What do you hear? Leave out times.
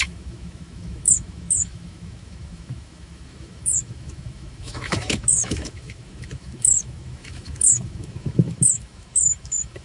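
A marmoset giving a long run of short, very high-pitched chirps, irregularly spaced, with a few soft knocks and rustles among them.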